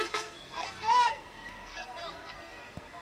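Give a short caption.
Footballers shouting to each other on the pitch: a short call.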